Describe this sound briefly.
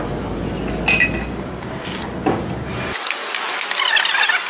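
Drinking glasses clinking and knocking against one another and on wood as they are lifted out of a plastic basin and set down in a wooden cart tray.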